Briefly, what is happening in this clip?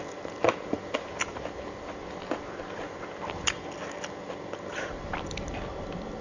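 Close-miked mouth sounds of eating by hand: irregular wet smacks and clicks of chewing rice and chicken, with faint sounds of fingers working food on a plate.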